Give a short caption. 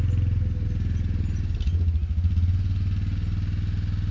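Quad bike engine running as it drives in towing a trailer, growing steadily louder as it approaches.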